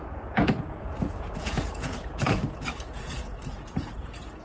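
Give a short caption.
Metal spoon clinking against a ceramic bowl while scooping food.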